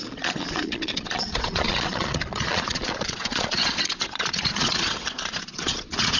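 Hands rummaging through a pile of small hard plastic toys and accessories: a continuous, irregular clatter of plastic pieces knocking and rattling together.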